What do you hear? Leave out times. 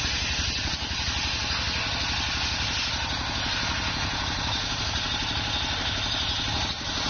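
A home-built circular saw bench, belt-driven by a stationary diesel engine, ripping a mahogany log lengthwise. The engine runs steadily under load while the blade cuts through the wood.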